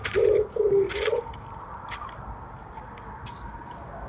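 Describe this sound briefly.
A pigeon cooing four low notes in a row.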